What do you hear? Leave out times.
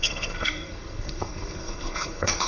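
Stink bean seeds tipped from a bowl into a stainless steel kadai, giving scattered clicks and clinks of bowl and seeds against the steel.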